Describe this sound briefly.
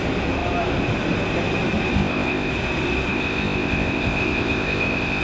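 An MF 01 Paris metro train running into the station on steel wheels, with steady running noise and a high steady whine.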